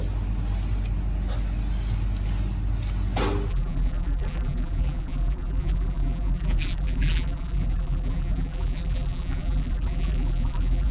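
A steady low electrical hum with several fixed tones. Over it come a few faint clicks and scratches, one about three and a half seconds in and two close together past the middle, from a kitten's claws on a sisal-rope scratching post.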